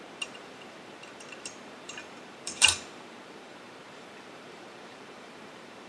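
A few light clicks, then one louder clink about two and a half seconds in, with a brief glassy ring: a steel nail knocking against the inside of a glass test tube as it is put in.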